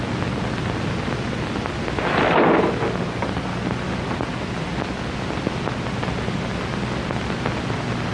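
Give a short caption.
Steady hiss and low hum of an old film soundtrack, with scattered faint clicks of crackle.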